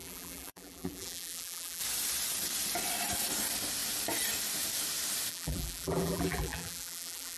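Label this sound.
frying pan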